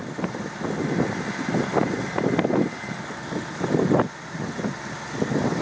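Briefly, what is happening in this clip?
A large engine idling steadily, with uneven surges in the noise.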